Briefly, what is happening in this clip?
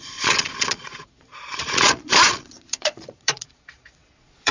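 Socket wrench with a 14 mm deep socket undoing the strut top-mount nuts: scattered metal clicks and clacks.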